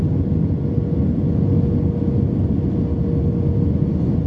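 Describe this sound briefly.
Steady cabin noise inside an Airbus A320-232: the engines and airflow make an even rumble with a steady hum running through it, unchanging throughout.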